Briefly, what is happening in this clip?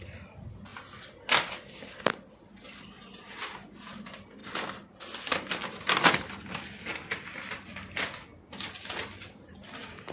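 Bundles of paper banknotes rustling and crinkling as they are handled and shifted, with irregular sharp clicks and knocks.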